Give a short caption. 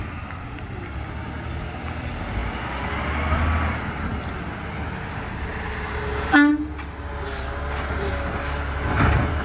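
McNeilus rear-loading garbage truck taking on bulk trash.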